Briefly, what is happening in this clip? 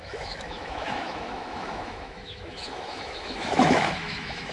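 FPV quadcopter in flight: its motors hold a steady tone.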